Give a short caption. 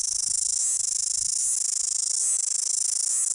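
Chorus cicada (Amphipsalta zelandica) singing: a loud, continuous high buzz with a regular pulsing running through it, broken by a few brief dips.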